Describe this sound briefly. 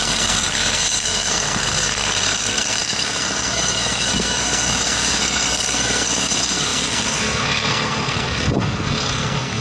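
Pneumatic jackhammers breaking up sandstone on a rock face, several running at once with a dense, steady clatter.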